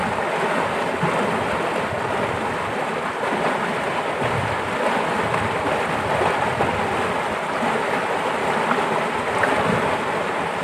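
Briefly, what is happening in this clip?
Steady rushing of flowing stream water, even and unbroken.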